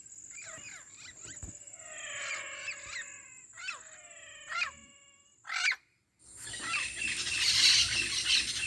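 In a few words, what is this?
wild animal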